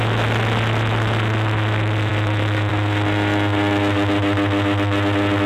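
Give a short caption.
Model airplane engine heard through the plane's onboard camera, running loud and steady.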